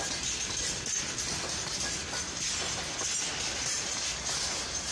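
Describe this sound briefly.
Freight train of open-top gondola wagons rolling past close by. The wheels run on the rails with a steady stream of clickety-clack knocks as the wheelsets cross the rail joints.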